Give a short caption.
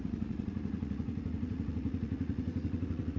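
Yamaha Vixion Lightning's 150 cc single-cylinder four-stroke engine idling steadily.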